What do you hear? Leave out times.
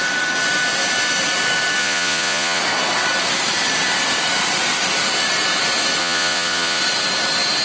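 Jet track dryers running in a line as they circle the track drying it after rain: a loud, steady jet roar with high, thin turbine whines over it.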